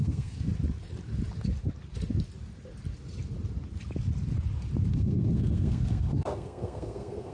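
Wind buffeting the phone's microphone in uneven gusts, a low rumble that grows stronger about four and a half seconds in.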